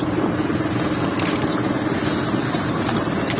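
Steady rumble and road noise of a sidecar rolling along a concrete street, heard through a phone carried in a sling bag.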